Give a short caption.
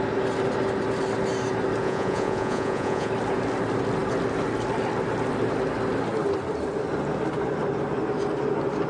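Fishing boat's engine and net-hauling winch running steadily with a constant hum while the bag of catch is lowered onto the deck.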